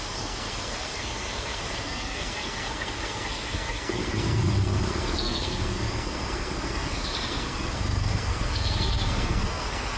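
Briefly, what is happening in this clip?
Summer outdoor ambience at a quiet rail crossing.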